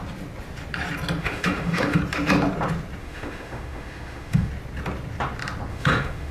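Yellow plastic twist-on wire nuts being screwed onto the cloth-insulated ends of old knob-and-tube wires to cap them off: a run of small rasping clicks for about two seconds, then a few sharper single clicks.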